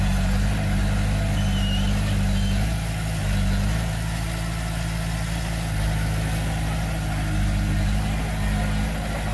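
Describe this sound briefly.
Crawler bulldozer's diesel engine running steadily, with its note shifting a few times as the load changes.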